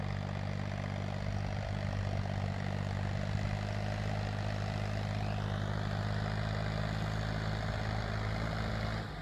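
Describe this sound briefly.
Deutz-Fahr Agromaxx 60 tractor's diesel engine running under load while pulling a three-bottom plough through the soil. It is a steady drone that grows louder as the tractor comes closer.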